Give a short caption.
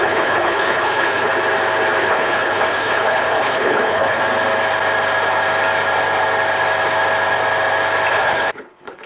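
A few sharp clicks and knocks.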